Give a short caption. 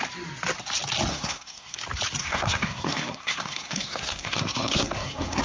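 Pack donkey's hooves clip-clopping and clattering over rocks and loose stones on a rocky trail, in irregular knocks and scrapes.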